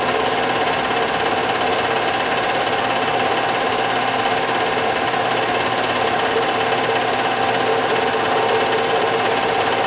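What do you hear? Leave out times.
Film projector running steadily, its mechanism clattering without a break.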